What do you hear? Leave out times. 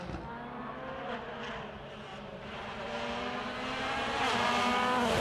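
Turbocharged four-cylinder rally cars, a Toyota Yaris WRC among them, driven flat out past the roadside one after another. The engines rev hard, their pitch climbing and dropping again and again through gear changes and lifts.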